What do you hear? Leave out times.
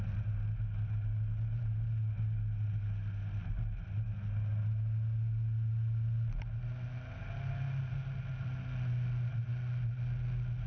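Kawasaki Versys 1000's inline-four engine pulling on the move.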